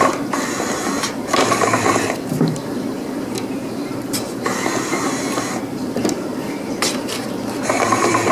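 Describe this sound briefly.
Kittens pawing at a dangling wand toy.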